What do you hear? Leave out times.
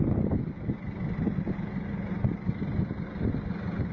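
Fishing boat's engine running steadily, with wind gusting on the microphone.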